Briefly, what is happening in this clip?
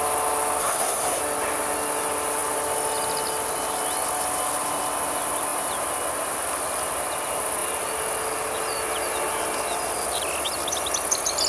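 Insects in the grass chirping in a steady high-pitched drone, over the faint steady whine of a distant Boeing 757-300's jet engines at taxi power.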